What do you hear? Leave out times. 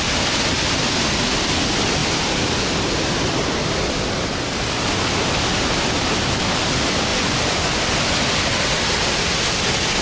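Whitewater of a waterfall and rapids rushing steadily and loudly, heard from right at the water's surface.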